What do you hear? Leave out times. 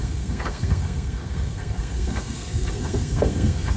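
Small steam tank locomotive running slowly past at close range.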